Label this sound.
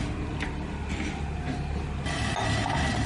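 kitchen appliances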